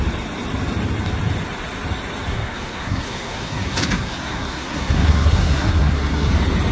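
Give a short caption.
Jet engine noise from a pair of high-flying fighter jets, a steady distant rush that slowly grows louder.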